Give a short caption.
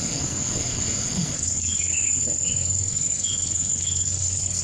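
Steady high-pitched drone of insects.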